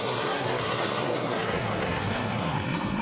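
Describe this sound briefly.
Jet engine noise from a formation flyby of a NASA F-15B, F/A-18 and Gulfstream III, a steady loud rush.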